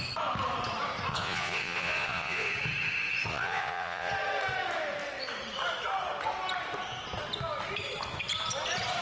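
A basketball bouncing on a hardwood gym floor, with repeated low thumps, under players' excited shouts, whoops and laughter echoing in a large hall.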